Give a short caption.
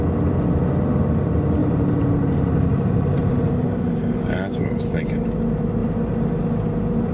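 Ram 2500's Cummins diesel engine pulling steadily at low speed as the truck crawls up a snow-drifted trail, heard from inside the cab.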